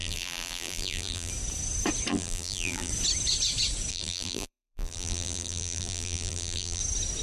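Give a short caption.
Rural outdoor ambience of birds chirping over a steady high insect drone.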